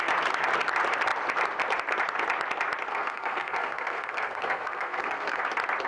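Audience applauding: many hands clapping in a dense, steady run that thins a little near the end.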